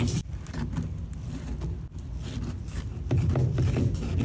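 Knife cutting through a baked sweet potato pie in its pan, with soft scraping and small knocks as the blade meets the pan, busier and louder from about three seconds in.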